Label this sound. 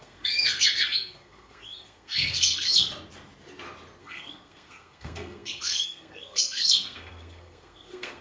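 goldfinch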